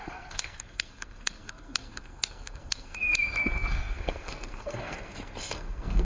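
Quick footsteps on stone paving: a run of sharp clicks, about three to four a second, with a short falling whistle about three seconds in.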